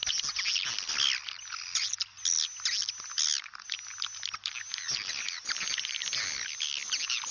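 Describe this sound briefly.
Swiftlet calling recording, the lure sound played in swiftlet houses: a dense, continuous chatter of rapid high-pitched chirps and twitters from many birds, with a thin high whistle running over it.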